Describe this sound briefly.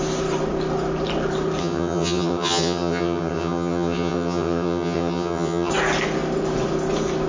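Steady low hum under scattered soft clicks and taps from people eating at a table: plates, potato chips and chewing.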